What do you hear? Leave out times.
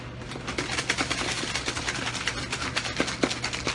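Rice and side dishes rattling and knocking inside a gold-coloured Korean old-style lunchbox (yennal dosirak) as it is shaken hard by hand to mix the contents.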